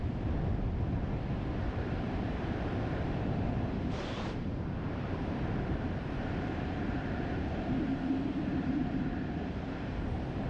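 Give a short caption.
Steady, loud rush of freefall wind buffeting the camera microphone during a tracking-suit skydive.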